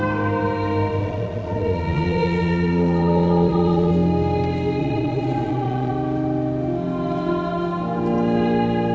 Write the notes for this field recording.
Concerto sacro: Totus Tuus Schola Cantorum Sedico